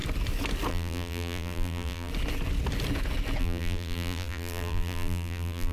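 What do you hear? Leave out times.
Mountain bike riding fast down a rough, rocky trail: a continuous rumble of tyres over rock and dirt, with frequent sharp clacks and rattles from the bike over rocks.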